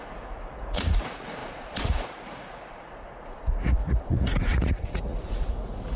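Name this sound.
shotgun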